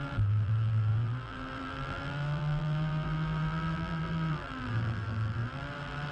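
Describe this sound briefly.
Small FPV model plane's motor and propeller whining steadily, the pitch dropping and climbing back several times as the throttle changes.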